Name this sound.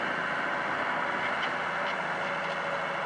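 tractor engine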